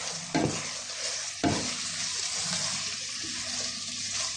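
Chili con carne sizzling in a frying pan while it is stirred with a wooden spoon. The spoon knocks sharply against the pan twice in the first two seconds and once more at the end.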